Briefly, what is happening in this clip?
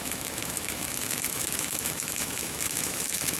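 A small fire of dry grass tinder and twigs catching and crackling, with the rustle and crunch of dry grass and sticks being handled.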